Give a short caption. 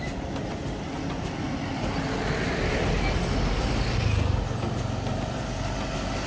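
Road traffic with a bus driving past close by.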